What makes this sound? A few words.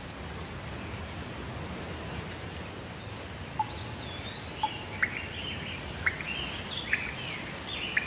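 rain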